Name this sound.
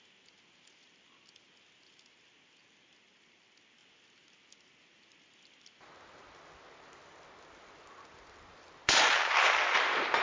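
rifle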